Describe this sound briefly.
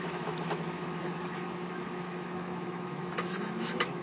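Eating ramen from a ceramic bowl with chopsticks and a spoon.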